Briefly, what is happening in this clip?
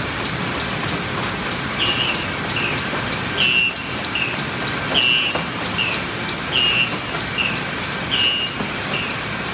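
Packaging-line machinery (tray packer and shrink-wrap heat tunnel) running.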